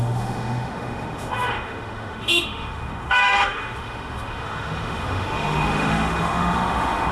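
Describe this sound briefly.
Downtown street traffic.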